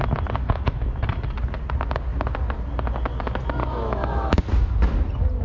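Aerial fireworks display: a rapid, irregular string of pops and crackles from bursting shells, with one loud bang a little under four and a half seconds in.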